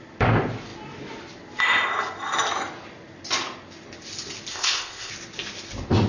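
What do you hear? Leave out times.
A head of garlic is broken apart and the cloves peeled by hand over a ceramic plate on a stone counter: dry, papery skins crackle.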